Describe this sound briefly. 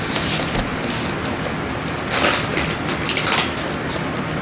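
A puppy's claws tapping and pattering on a hardwood floor as it moves about, with a few brief snuffling noises as it noses at treat crumbs on the floor.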